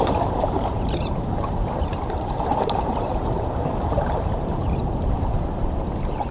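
Water washing and sloshing against jetty rocks, a steady rushing noise, with two brief sharp clicks, one near the start and one about two and a half seconds in.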